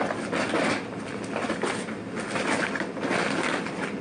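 Scattered light clicks and rustles of small tools being handled on a fly-tying bench while a bodkin is picked up.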